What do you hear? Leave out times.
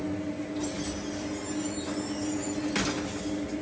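Industrial bread plant machinery running, including a conical dough rounder and conveyors.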